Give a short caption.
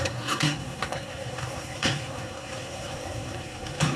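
Scattered light clicks and clinks of a metal spoon and a wire grill basket against a metal tray and bowl as sambal is spread over grilled prawns. A faint steady hiss runs underneath.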